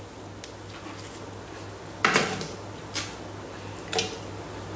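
Kitchen knife chopping an onion on a plastic chopping board, making a few separate knocks, the loudest a little over two seconds in. A steady low hum runs underneath.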